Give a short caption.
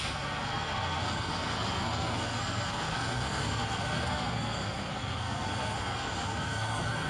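Road traffic going by close at hand, a truck among it.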